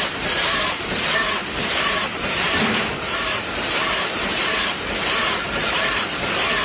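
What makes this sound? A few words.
mesh welding machine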